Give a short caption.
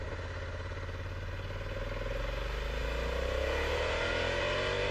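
Motorcycle engine running under way.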